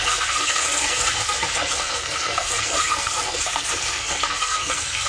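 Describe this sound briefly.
Curry leaves sizzling and crackling in hot oil with mustard and cumin seeds, a tempering in a clay pot.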